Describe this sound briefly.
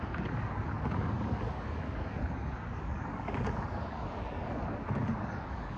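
Road traffic: cars drive one after another over a railroad crossing, each swelling and fading as it passes.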